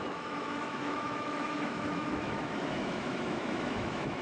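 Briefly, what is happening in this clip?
Steady rushing run of a heritage passenger train heard from an open carriage window, wheels on rail under wind.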